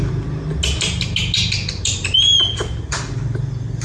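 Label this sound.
monkey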